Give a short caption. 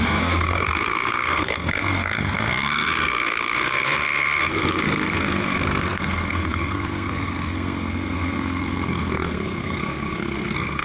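Four-stroke racing quad's engine heard close up from the onboard camera, revving up and down hard.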